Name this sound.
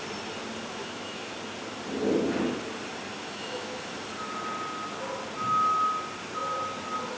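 beeper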